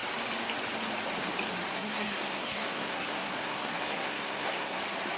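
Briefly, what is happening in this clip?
Steady rushing of water pouring from an inlet into a shallow pool.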